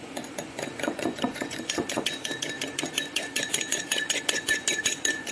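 Metal fork whisking a raw egg in a cut-glass bowl: quick, steady clinks of the tines against the glass, about five or six a second, with a ringing note from the bowl. The beating starts just after the opening and stops shortly before the end.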